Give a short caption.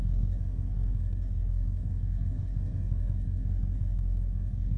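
1979 Chevy engine idling through Flowmaster 50 Series mufflers: a steady, deep exhaust rumble at the tailpipe.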